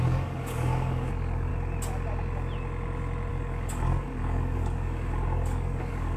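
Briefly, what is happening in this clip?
JCB backhoe loader's diesel engine running steadily, with a few short knocks and scrapes of soil being dumped and spread with hand hoes.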